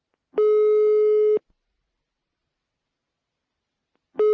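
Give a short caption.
Telephone ringback tone heard down the line by the caller.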